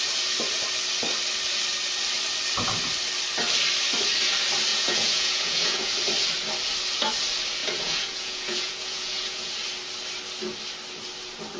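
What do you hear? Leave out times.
Garlic sizzling in hot olive oil in a pan.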